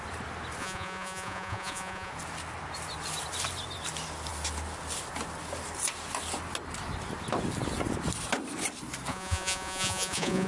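Clicks and knocks of a Mercedes-Benz hood being unlatched and raised, mostly in the second half, over a steady low hum.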